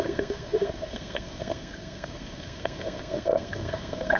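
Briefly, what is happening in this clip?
Muffled underwater gurgling and bubbling, heard through a submerged camera, in irregular bursts.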